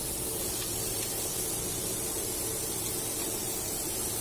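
A steady hiss with a low hum underneath, unchanging throughout.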